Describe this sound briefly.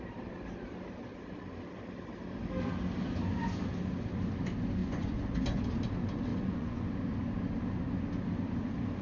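Electric tram running along street track.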